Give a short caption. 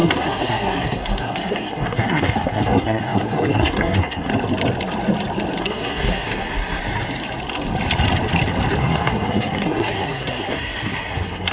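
Underwater sound of a scuba diver breathing through a regulator.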